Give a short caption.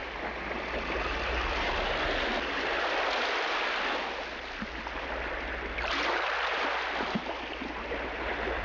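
Passenger motorboat under way on a river.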